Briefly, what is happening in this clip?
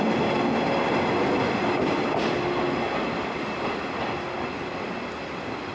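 Yellow 115-series electric multiple unit pulling out of a station. Its traction motors hum and rise in pitch as it gathers speed.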